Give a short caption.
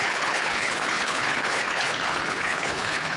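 Audience applauding.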